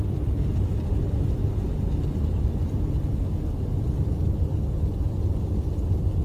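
A steady low rumble, even throughout, with no distinct sounds over it.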